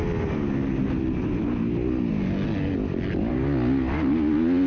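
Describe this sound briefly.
Off-road dirt bike's single-cylinder engine, heard close up from on the bike while it is raced, revving up and down continuously. The pitch climbs and drops again and again as the throttle is opened and shut through corners and gear changes.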